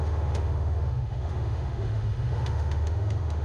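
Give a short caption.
Engine of a side-by-side UTV running as it drives a dirt trail, a low rumble that rises and eases with the throttle.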